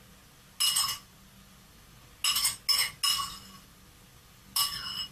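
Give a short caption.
Metal spoon clinking against a white ceramic bowl, about a dozen sharp taps in small groups of one to three, each with a brief ring.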